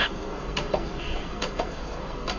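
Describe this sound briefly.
Home electric sewing machine being worked slowly by hand at the presser foot.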